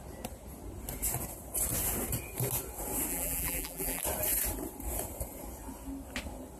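Kittens scrabbling in a cardboard box lined with newspaper: irregular scratching, crackling and paper rustles, busiest between about one and a half and four and a half seconds in.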